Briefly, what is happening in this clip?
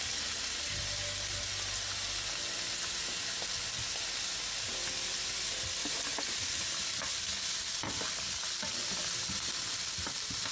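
Diced carrots, celery and onion sizzling as they sauté in a hot frying pan, stirred with a spatula.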